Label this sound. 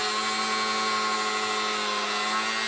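angle grinder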